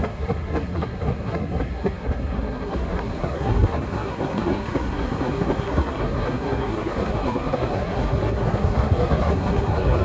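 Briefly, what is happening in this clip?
Harz metre-gauge steam train under way, heard from a carriage near the front: rapid rhythmic chuffing from the locomotive and clatter of wheels over the rails, with steam hiss.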